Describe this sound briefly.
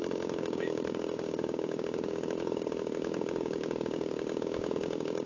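VVRC 20cc gasoline twin engine of a large RC model plane running in a pre-flight run-up, its revs dipping and rising several times and climbing higher.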